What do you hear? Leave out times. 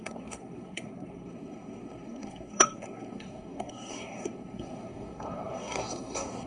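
Close-miked eating: utensils clicking against a ceramic rice bowl.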